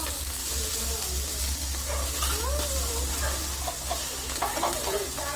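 Lamb ribs and chicken wings sizzling on the grate of a charcoal kettle grill, with a few sharp clicks of metal tongs as the raw ribs are laid on.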